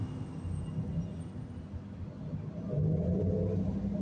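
Low rumble of a vehicle engine on the street, growing louder about three seconds in.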